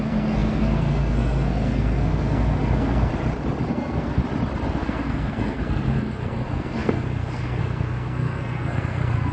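Mitsubishi Canter light truck's diesel engine running at low speed as the truck moves slowly, a steady low hum with a deeper rumble in the first few seconds.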